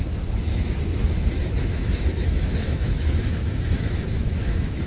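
Freight train cars rolling past: a steady low rumble of wheels on rail.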